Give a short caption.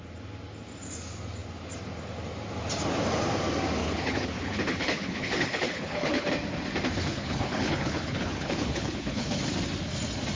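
Freight train passing close by: a locomotive's low drone builds as it approaches.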